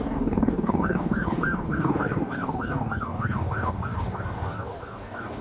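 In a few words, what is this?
siren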